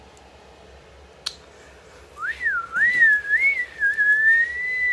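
A person whistling through pursed lips: a few quick notes wavering up and down, then one long steady high note.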